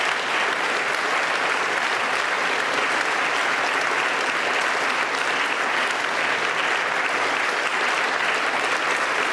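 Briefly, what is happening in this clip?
Concert audience applauding steadily without a break.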